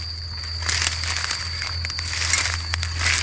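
Footsteps crunching and rustling through dry leaf litter on a forest floor, with irregular crackles as twigs and leaves break underfoot.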